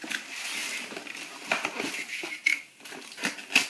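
Cardboard toy box with a clear plastic window being handled: rustling and crinkling, with a few sharp knocks in the second half.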